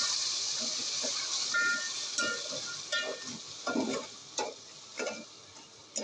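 Metal spoon stirring sugar, milk and cream in an aluminium pot, scraping and clinking against the pot's sides in repeated strokes with a ringing metallic tone. Under it a sizzling hiss from the hot pot fades gradually as the sugar melts.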